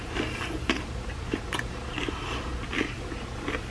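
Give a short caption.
A person bites into oven-baked garlic bread with a crisp crust and chews it close to the microphone: irregular small crunches and mouth clicks.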